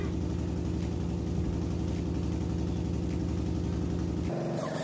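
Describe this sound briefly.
Corded electric hand drill running as it bores into a polished wooden table top.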